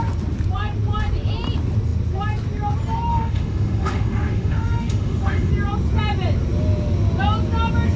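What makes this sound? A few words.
engine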